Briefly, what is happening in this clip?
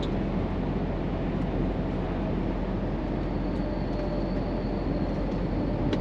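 Scania truck's diesel engine running steadily on the move, with tyre and road noise, heard inside the cab.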